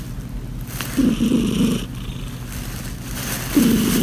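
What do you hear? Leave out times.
Domestic cat purring.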